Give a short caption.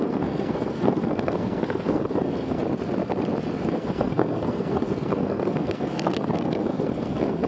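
Steady wind buffeting a handlebar-mounted phone's microphone on a moving bicycle, a continuous loud rushing rumble.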